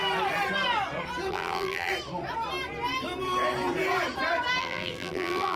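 Crowd of spectators around an arm wrestling table, many voices talking and calling out over one another.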